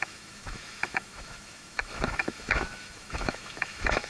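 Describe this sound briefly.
Footsteps crunching on loose stones and gravel: an irregular series of short crunches, bunched in quick clusters.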